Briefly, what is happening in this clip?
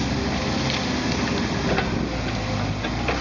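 Volvo 210 hydraulic excavator's diesel engine running under load, its pitch shifting as the hydraulics work while it grabs and swings brush. A few sharp cracks and knocks of brush and branches being handled.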